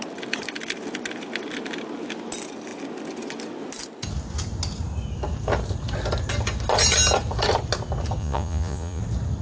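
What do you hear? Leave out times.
Small metal parts clinking and clattering: bicycle chainring nuts, bolts and the chainring itself being handled while an old chainring is taken off the crank and a new one fitted.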